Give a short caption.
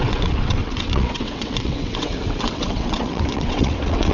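Wind buffeting an action camera's microphone while riding a mountain bike down a dirt singletrack, over the steady rumble of tyres rolling on the trail.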